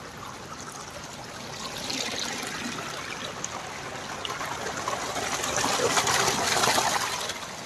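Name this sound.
stream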